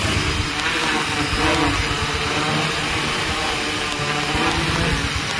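Homemade F450 quadcopter's brushless motors and propellers whirring as it hovers low, several tones wavering up and down in pitch as the motors keep adjusting thrust.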